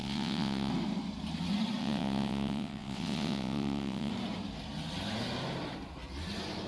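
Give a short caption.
650 hp LS1 V8 in a tube-chassis rock buggy, revved in repeated throttle blips as it crawls up a rock ledge, its pitch rising and falling over and over.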